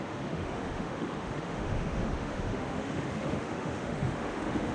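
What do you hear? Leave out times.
Steady rush of fast river water through a small rapid around a kayak, with occasional paddle splashes and wind on the microphone.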